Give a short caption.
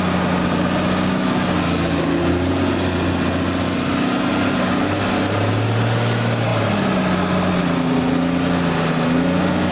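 Tracked farm tractor grooming a snowmobile trail, its engine running steadily under load in low gear as it climbs a steep hill pulling a grooming drag; the engine note rises and falls slightly a few times.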